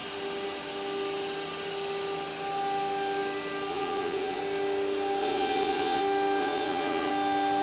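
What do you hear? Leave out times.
CNC router spindle whining as it routes grooves into a white-faced board.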